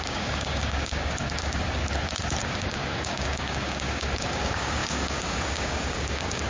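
Campfire coals crackling, with irregular sharp pops and snaps a few times a second.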